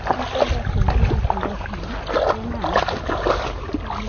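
Feet wading through shallow muddy water, with irregular small splashes and sloshing.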